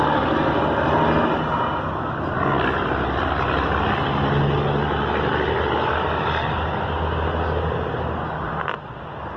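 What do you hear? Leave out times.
Steady rumble of engines at a railroad crossing as the gates lift after a train has passed.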